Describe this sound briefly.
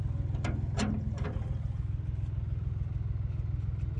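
Massey Ferguson 245 tractor engine running steadily while towing a square baler.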